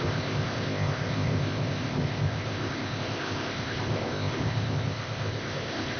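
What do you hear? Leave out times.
Rows of DX268 two-for-one (TFO) twisting machines running, their spindles spinning yarn packages: a loud, steady machine drone with a strong low hum and a thin high whine.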